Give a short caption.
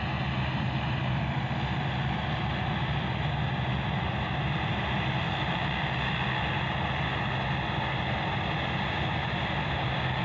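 Combine harvester running steadily as it cuts a rice crop: a constant engine and machinery hum with no change in pace.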